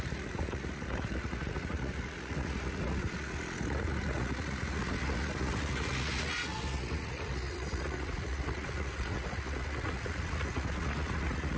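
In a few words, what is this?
bus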